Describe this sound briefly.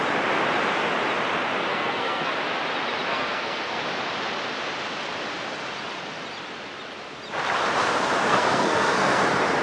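Ocean surf breaking and washing up a sandy beach.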